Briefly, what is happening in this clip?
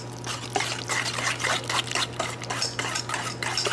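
A wire whisk in a stainless steel mixing bowl beating pumpkin purée into the wet ingredients for pumpkin bread.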